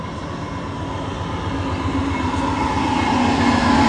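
VIA Rail passenger train, led by a diesel locomotive, pulling into the station past the platform. Its engine and wheel noise grow steadily louder as the locomotive draws level.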